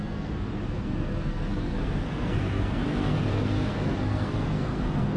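City street traffic: a steady low rumble of passing vehicles that swells a little about two and a half to three and a half seconds in.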